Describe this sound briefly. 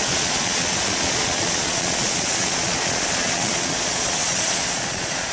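Heavy storm surf breaking on a rocky shore.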